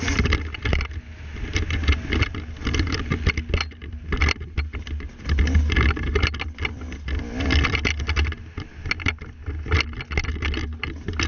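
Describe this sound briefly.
Yamaha YZ250 two-stroke motocross engine revving up and falling back again and again as the bike is ridden hard, with heavy wind buffeting on the helmet-mounted camera's microphone.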